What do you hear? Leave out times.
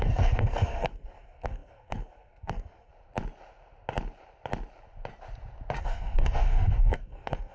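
A long string of pistol shots, about a dozen and a half sharp cracks, many fired in quick pairs, as the shooter engages targets on a practical shooting stage. Two stretches of loud rumbling noise fill the gaps between strings of shots.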